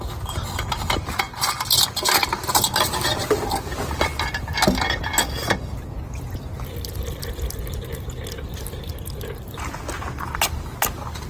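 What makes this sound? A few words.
clinking objects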